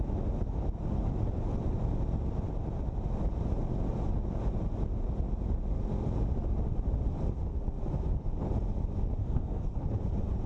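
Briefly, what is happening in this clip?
Steady wind rush on the microphone and road noise from a vehicle at highway speed, with engine hum underneath.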